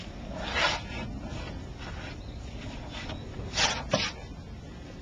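Skin being cut and pulled from a butchered rooster carcass: a few short rubbing, tearing sounds.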